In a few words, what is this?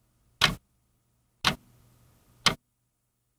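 clock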